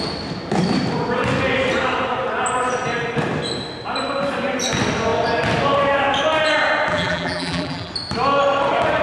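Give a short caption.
Basketball bouncing on a hardwood gym floor, with players' voices calling out during play, all echoing in a large hall.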